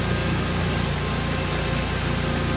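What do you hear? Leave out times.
Mudd-Ox 8x8 amphibious ATV on Adair tracks driving through muddy water, its engine running under load with the revs rising and falling.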